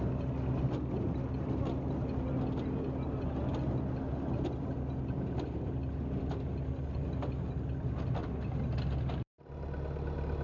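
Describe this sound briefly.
Vintage threshing machine running at work, driven by a long flat belt from a tractor, with the tractor engine running steadily. The first part is noisier, with rapid clicking near the baler.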